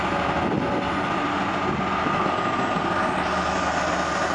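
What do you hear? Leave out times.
Heavy diesel engine of a Caterpillar 345CL excavator running steadily under load while it drags a flooded crawler dozer out of a ditch.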